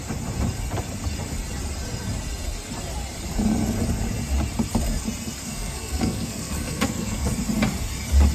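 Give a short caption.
Small narrow-gauge saddle-tank steam locomotive moving slowly, with steam hissing and its wheels clicking and knocking irregularly over the rail joints.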